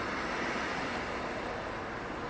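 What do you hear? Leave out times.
Passenger coaches rolling past on the rails, the rushing noise fading as the last car.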